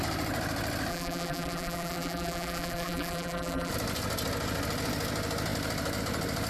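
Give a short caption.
Walk-behind two-wheel power tiller's single-cylinder diesel engine running steadily under load while its rear rotary tiller churns through the soil.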